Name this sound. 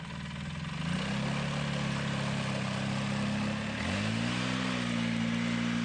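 ATV engine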